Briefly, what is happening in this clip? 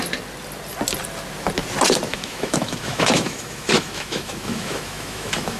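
Footsteps of a person walking on hard ground.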